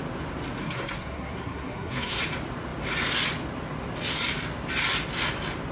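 Feather cat-teaser toy being jiggled on its line: a string of about seven faint, short, scratchy rustles.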